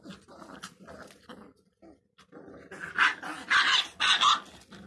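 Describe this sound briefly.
Gultair puppies growling at each other as they play-fight, in several long bouts.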